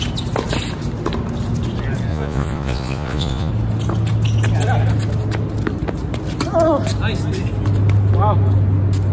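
Tennis balls struck by rackets during a doubles rally: several sharp pops, the loudest about half a second in and another about six and a half seconds in. Short voiced calls come in the second half, ending in a "Wow", over a steady low hum.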